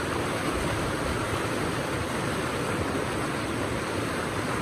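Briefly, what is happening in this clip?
River rapids rushing steadily over and between boulders, white water churning in a small chute.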